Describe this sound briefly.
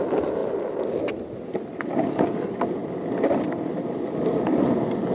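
Longboard's urethane wheels rolling fast over asphalt: a steady rumbling roar.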